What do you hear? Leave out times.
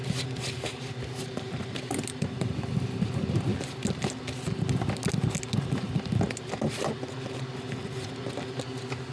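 Nylon bag fabric rustling and crinkling as it is handled and folded, with scattered light clicks and taps.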